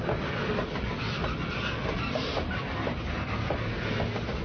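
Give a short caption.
Norfolk Southern freight train of covered hopper cars rolling past close by, steel wheels clacking steadily over rail joints.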